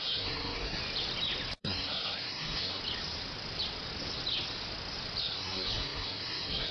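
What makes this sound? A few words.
bird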